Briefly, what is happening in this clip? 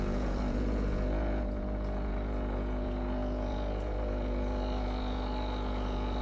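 Breville Barista Express BES870 espresso machine running a water flush through the group head.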